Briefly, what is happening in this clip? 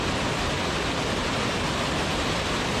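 Steady, even rushing of a small stream running over rocks.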